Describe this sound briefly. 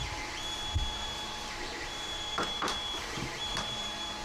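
Sharp clicks and low knocks from handling the magnet-mounted head of a painted 3D-printed figure as it is lifted off.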